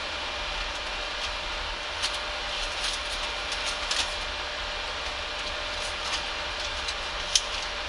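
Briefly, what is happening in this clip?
Steady hum of the Boeing 737 flight deck's ventilation and equipment cooling fans while the aircraft is parked, with a few light clicks and paper rustles.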